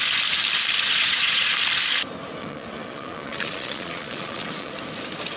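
Whole cabrilla deep-frying in very hot oil in a wok, sizzling loudly as the oil is worked over it with a skimmer. About two seconds in, the sound cuts off suddenly and gives way to the quieter sizzle and crackle of huayro potato wedges frying.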